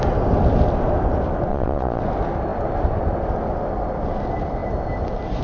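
Wind rushing over the action camera's microphone and tyres rolling on asphalt as a Super73 RX electric bike rides along at speed. A faint, high, steady whine comes in near the end.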